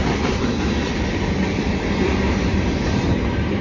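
Freight train cars (covered hoppers, a gondola, then double-stack intermodal well cars) rolling past at close range: a steady, even noise of steel wheels on the rails.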